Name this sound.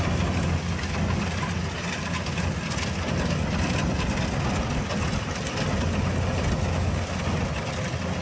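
combine harvester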